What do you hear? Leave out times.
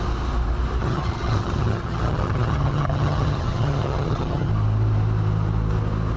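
Polishing wheel (buffer) running steadily while a custom exhaust elbow pipe is buffed, with a loud rushing hiss over a low motor hum that shifts in pitch a few times.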